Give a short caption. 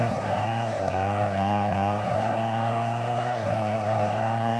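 Stihl two-stroke chainsaw running at low speed.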